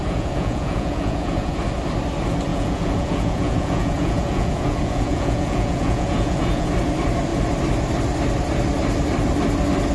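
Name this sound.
diesel locomotive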